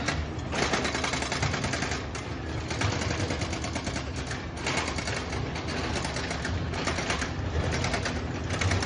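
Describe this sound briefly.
Komatsu hydraulic excavator engine running steadily, under dense, rapid clattering and knocking from demolition work.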